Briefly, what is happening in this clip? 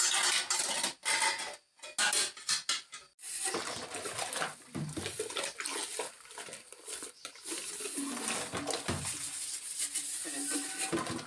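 Dishes being washed by hand.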